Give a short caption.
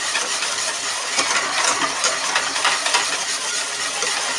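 Wire balloon whisk beating a thin matcha custard mixture in a stainless steel bowl: fast steady swishing and scraping of the wires against the metal.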